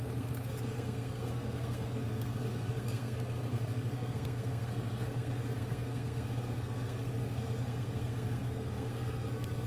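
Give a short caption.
Steady low hum and rumble in the kitchen while a pot of soup boils on an induction cooktop.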